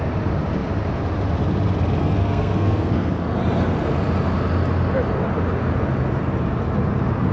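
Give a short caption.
Busy outdoor crowd ambience: a steady rumble and hiss with an indistinct announcer's voice over loudspeakers and people talking.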